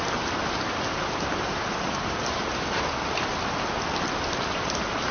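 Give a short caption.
Steady rain falling on wet tarmac, an even hiss with many small, sharp drop ticks scattered through it.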